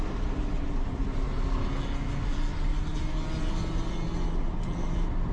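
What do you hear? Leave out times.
Inside a Tesla Model 3 Performance at track speed: loud, steady road, tyre and wind noise, with the electric motor's whine gliding down and up in pitch as the car slows for corners and accelerates out of them.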